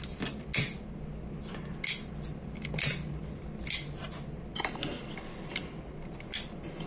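Ronson Premier butane lighter being struck by its thumb lever after repair: about six sharp clicks a second or so apart, lighting a flame, a sign the gas now comes through.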